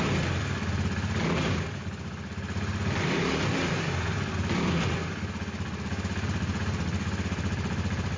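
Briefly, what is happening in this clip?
Husqvarna Svartpilen 401's single-cylinder four-stroke engine, on its stock silencer, started up, idling.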